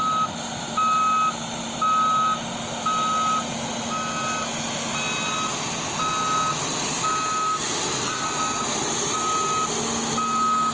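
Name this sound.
road roller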